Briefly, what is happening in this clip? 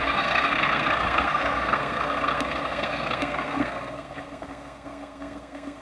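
Baldwin diesel locomotives of the Trona Railway running past with a train of hopper cars, a loud steady engine roar with uneven low rumbling.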